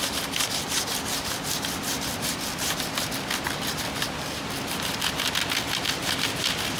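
The side of a peeled crayon scrubbed quickly back and forth over paper pressed against tree bark, a run of short scratchy strokes as the bark ridges catch it. The strokes come faster and louder in the second half.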